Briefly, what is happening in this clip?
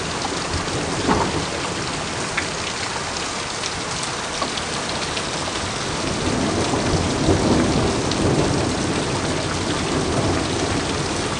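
Heavy downpour in a summer night thunderstorm: rain hissing steadily on the lawn, street and leaves.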